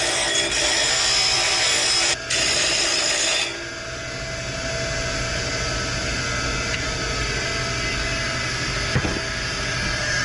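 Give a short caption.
Bench grinder grinding the edge of a steel disc, a homemade hubcap: a steady, harsh hiss with two short breaks as the piece comes off the wheel.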